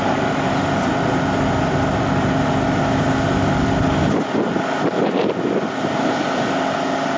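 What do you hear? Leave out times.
Dornier 328-100's twin Pratt & Whitney Canada PW119 turboprops on final approach flying close overhead.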